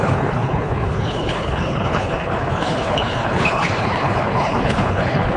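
Busy badminton hall: a steady din of voices and play from other courts, with scattered sharp racket-on-shuttlecock hits and a few short, high squeaks of court shoes on the wooden floor.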